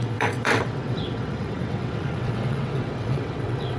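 Two sharp metallic clinks about a third of a second apart, near the start, as steel open-end wrenches and a small nut knock together in the hands. A few faint light ticks follow over a steady low hum.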